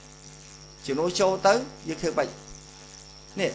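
A steady electrical hum, with a man speaking for a second or two in the middle and briefly near the end.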